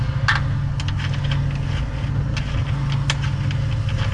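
A few sharp metallic clicks as the terminal bolt on a boat battery's post is unscrewed and the cable lugs are handled. A steady low hum runs underneath.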